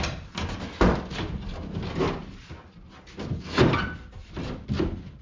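A sheet of quarter-inch plywood knocking and scraping against the aluminium hull and floor of a jon boat as it is test-fitted, with several sharp thunks.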